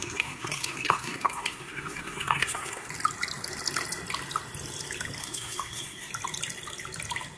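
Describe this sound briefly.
Indoor tabletop waterfall fountain running: a thin stream of water spills from its spout and splashes steadily into the basin below.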